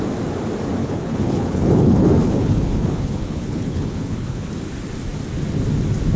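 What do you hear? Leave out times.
Heavy rain falling steadily, with rolling thunder.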